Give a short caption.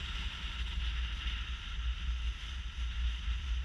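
Wind and road noise of a car driving, picked up by a camera mounted on the outside of the vehicle: a steady rushing hiss over a low rumble.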